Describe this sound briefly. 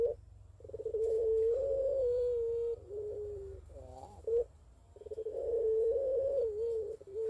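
Collared dove (puter) cooing.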